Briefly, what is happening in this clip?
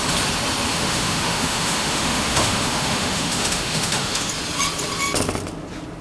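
Electric target carrier of an indoor range running steadily along its overhead track, bringing the paper target back up the lane.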